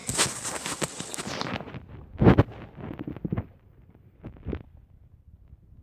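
Rustling handling noise with many small clicks, then a loud knock about two and a half seconds in and a few softer clicks and taps; quiet near the end.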